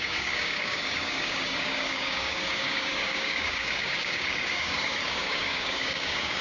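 Band sawmill sawing lengthwise through a large acacia log, running steadily with a constant high whine over the machine noise.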